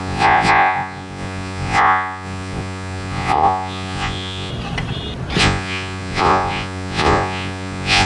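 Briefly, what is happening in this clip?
Chef's knife slicing radishes on an end-grain wooden cutting board.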